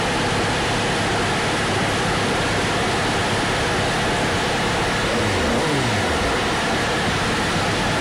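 2002 Suzuki GSX-R1000's inline-four engine at high revs under hard acceleration, largely buried under loud wind rushing over the microphone. The engine pitch drops briefly about five and a half seconds in.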